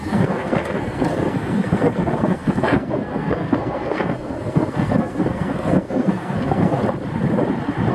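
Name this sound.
wind noise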